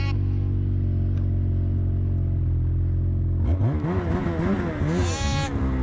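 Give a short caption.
Ski-Doo Summit's turbocharged two-stroke snowmobile engine being ridden.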